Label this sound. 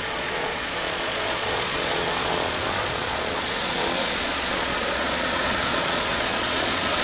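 turboprop airplane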